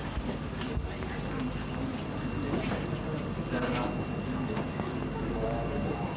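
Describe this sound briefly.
Indistinct voices, low and unclear, over a steady low hum and a thin high-pitched whine in the recording.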